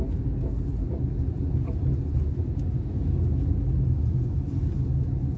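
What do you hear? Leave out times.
Steady low rumble of a vehicle travelling along a road, heard from on board.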